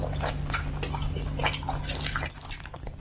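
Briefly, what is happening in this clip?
Close-miked eating sounds: wet chewing, lip smacks and mouth clicks as rice and chicken are eaten by hand.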